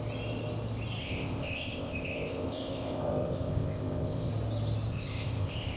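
Songbirds singing in spring woodland: a run of short chirping phrases one after another, over a steady low background hum.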